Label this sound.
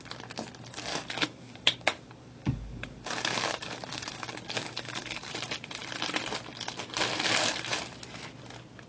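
rustling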